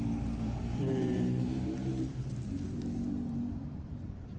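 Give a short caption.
A motor vehicle's engine idling nearby, a steady low hum.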